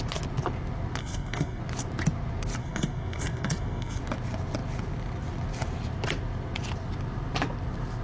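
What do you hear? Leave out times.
Trading cards being handled and flipped through: irregular light clicks, snaps and scrapes of card stock, over a steady low hum.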